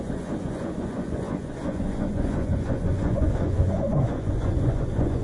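Hand scrubbing with a sponge pad on the ribbed underside of a deck, working foamed degreaser off the grime: a steady, rough rubbing made of many quick strokes close to the microphone.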